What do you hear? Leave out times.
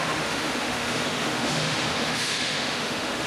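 Steady rushing noise over a low hum, the sound of an indoor roller hockey rink, with a few brief high hissing swishes.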